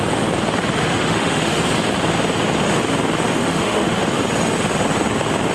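Eurocopter UH-72 Lakota twin-turbine helicopter running with its rotors turning, loud and steady.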